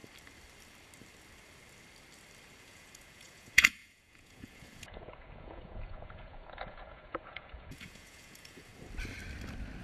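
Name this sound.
water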